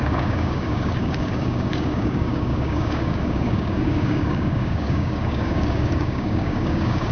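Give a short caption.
Engines of a 2000 Sea Ray 510 Sundancer express cruiser running at slow harbor speed: a steady, even low rumble with the wash of water around the hull.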